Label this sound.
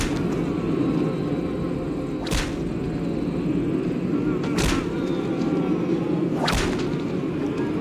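whip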